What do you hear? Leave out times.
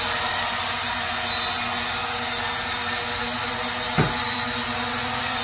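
Small toy quadcopter drone hovering in flight, its propellers giving a steady whirring buzz with a held hum.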